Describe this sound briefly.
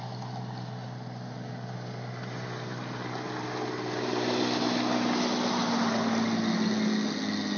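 Engine of an amphibious Duck Tours DUKW as it drives out of the water and up a slipway.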